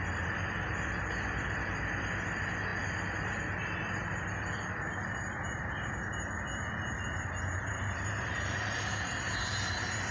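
A steady low mechanical hum with an even rushing noise, unchanging throughout.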